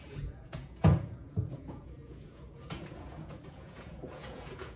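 A few short knocks and clunks of kitchen items being handled on a counter, the loudest about a second in.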